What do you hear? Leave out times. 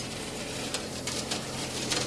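Small tractor's engine running steadily while its rear-mounted mulcher chews through dry grass, brush and saplings, with irregular cracking and clattering of wood.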